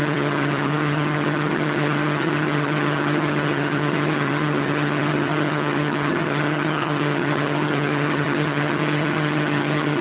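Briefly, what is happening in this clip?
The boat's 200 hp outboard motor running steadily under way, with the rush of water and air.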